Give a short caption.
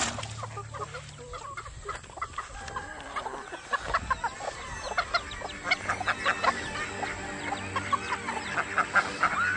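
Chickens clucking.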